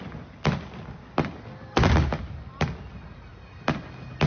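Aerial fireworks shells bursting in a series of about seven sharp booms, spaced roughly half a second to a second apart. The longest and loudest boom comes about two seconds in.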